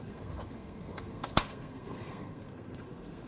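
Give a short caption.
A short breath into a headset microphone.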